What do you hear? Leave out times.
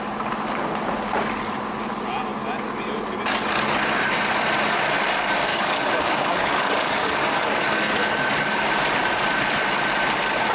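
Mooser MSB truss vibrating screed with its electric vibrator motors running steadily on wet concrete, a constant hum.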